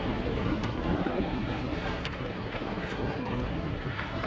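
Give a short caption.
Wind buffeting an action camera's microphone over sea water lapping and splashing around a touring kayak, with scattered small splashes.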